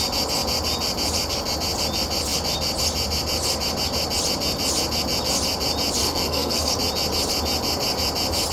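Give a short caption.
Insects chirring steadily in a high-pitched, evenly pulsing drone.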